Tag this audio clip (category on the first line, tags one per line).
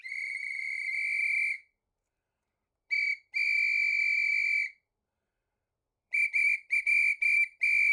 Sound effects > Objects / House appliances
toy
football
american-football
pea
Blue-Snowball
plastic
Blue-brand
blow
soccer
association-football
whistle
sports
parade
police